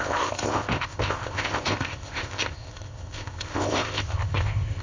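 Plastic knocking and rustling from a Ford Crown Victoria's door trim panel and its wiring connectors being handled, with two sharp clicks about a second apart near the start.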